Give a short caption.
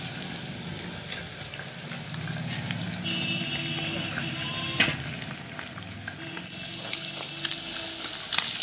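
Fish pieces sizzling as they deep-fry in hot oil in a kadhai, a steady frying hiss with scattered pops and crackles.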